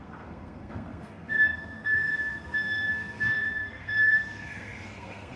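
Flexi articulated forklift's warning beeper sounding about five high, even beeps in quick succession as the truck manoeuvres, over a low steady hum.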